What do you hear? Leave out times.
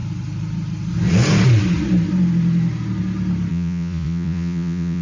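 Selva 115 XSR Tarpon four-stroke outboard idling steadily.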